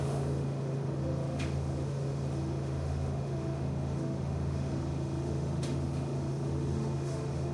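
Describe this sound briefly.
Steady low hum of room noise, with a few faint clicks scattered through it.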